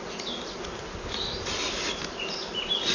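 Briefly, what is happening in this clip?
Honeybees humming steadily from an opened top bar hive, with a few soft knocks and scrapes as a wooden divider board is pushed down between the top bars.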